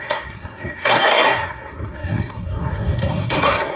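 Metal pan lid lifted off a kadai and set down with a clatter about a second in, then a metal spatula stirring and scraping in the pan near the end.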